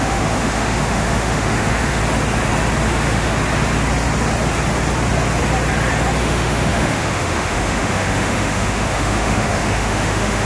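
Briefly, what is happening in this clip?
Steady, loud rush of waterfall water pouring and churning around a crowd of bathers, with crowd voices and splashing mixed in.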